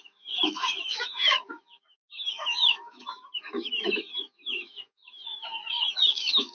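Several chickens clucking in short repeated calls, in about four bouts with brief pauses between them.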